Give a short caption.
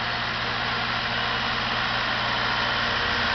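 Narrow-gauge diesel locomotive DL-48 of the Alishan Forest Railway, its engine running steadily at the head of a train.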